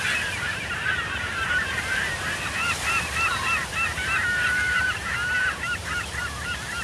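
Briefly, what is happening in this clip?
A large flock of flamingos calling in flight: many overlapping goose-like honks.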